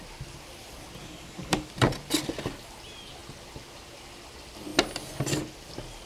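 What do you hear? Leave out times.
Chef's knife cutting and trimming dry-aged ribeye on a metal sheet pan: irregular sharp clicks and taps as the blade strikes the pan, some leaving a short metallic ring, with quieter spells between.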